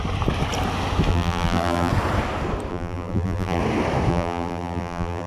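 Wind rumbling steadily on an action camera's microphone, over a wash of gentle surf on the beach, with a few light clicks.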